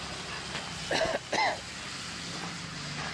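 Black German Shepherd giving two short barks close by, about half a second apart, each rising and falling in pitch.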